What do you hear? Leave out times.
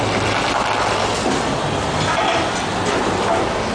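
Toyota Sequoia's V8 engine and exhaust running as the SUV drives off, a steady low drone under street noise.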